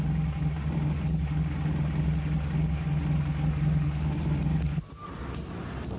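Car engine running with a steady low rumble, which cuts off abruptly about five seconds in.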